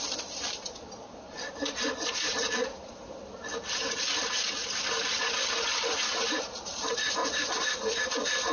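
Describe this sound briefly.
Hand saw cutting through a thick bamboo stem with quick back-and-forth strokes, a rasping sound with a faint ringing tone. A short burst of sawing comes first.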